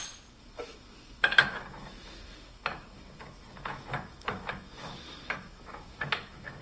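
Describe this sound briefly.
Metal clinking and rattling as a steel nut and washer are handled and threaded on a lathe mandrel by hand.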